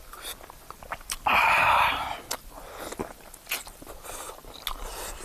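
Close-up mouth sounds of a person eating by hand: biting and chewing with small wet clicks and lip smacks. About a second in comes a louder breathy rush lasting most of a second.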